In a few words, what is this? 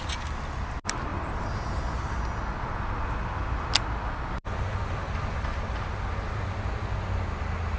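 background noise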